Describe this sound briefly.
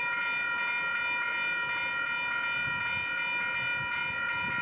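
Union Pacific EMD diesel locomotive's multi-chime air horn sounded in one long, unbroken blast as the train approaches.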